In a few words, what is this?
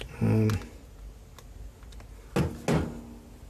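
knife handling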